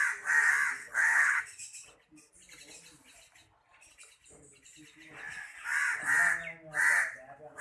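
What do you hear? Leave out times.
Young hand-reared long-tailed shrike giving loud, harsh, grating calls in short bursts.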